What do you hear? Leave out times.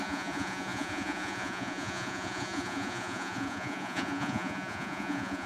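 Cat 312CL hydraulic excavator working: its diesel engine runs steadily, its tone dipping and recovering a few times as the boom and bucket are worked. A handful of short, sharp knocks come through.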